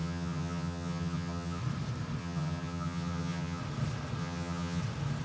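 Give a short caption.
Steady low mechanical hum of a rooftop HVAC unit running.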